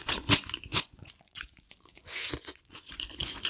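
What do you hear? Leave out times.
Close-miked eating of spicy stir-fried cuttlefish with thin wheat noodles and bean sprouts: chewing, slurping and crunching in uneven bursts of mouth sounds.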